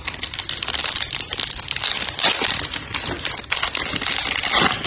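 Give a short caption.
Plastic wrapper of a baseball card pack being torn open and crinkled.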